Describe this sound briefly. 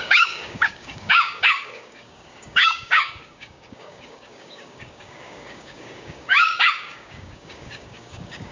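Small poodle yapping in play as it chases a swinging tetherball.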